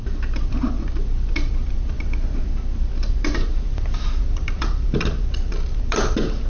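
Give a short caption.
Hard LEGO plastic pieces clicking and snapping as the brick-built nutcracker head is handled and pressed onto the body. The clicks are irregular, a dozen or so.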